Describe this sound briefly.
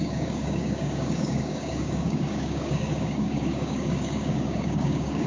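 Fire truck diesel engine running steadily at the scene, driving the pump that feeds the charged hose lines.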